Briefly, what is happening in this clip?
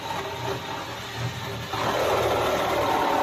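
Reciprocating saw (Sawzall) cutting through the rusted sheet-metal trunk floor.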